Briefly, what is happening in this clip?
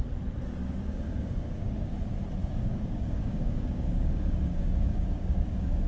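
A car driving, heard from inside the cabin as a steady low rumble of engine and road noise.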